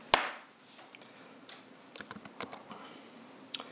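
One sharp click about a third of a second in, then a few lighter clicks and taps near the middle and end, over a faint steady room hiss.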